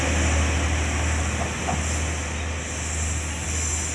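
KiHa 40 diesel railcar pulling away, its diesel engine a steady low drone that slowly fades as the train recedes.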